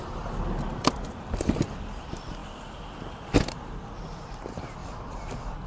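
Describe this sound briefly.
Motorcycle tank bag being handled and pressed onto its tank-ring mount: rustling with a few sharp plastic clicks.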